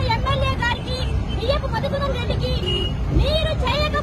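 A woman shouting in a high-pitched, strained voice in short bursts, over a steady low rumble of traffic.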